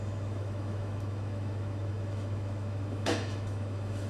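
A single sharp metal clank about three seconds in, a pan or utensil knocked against the stainless-steel stove, over a steady low hum.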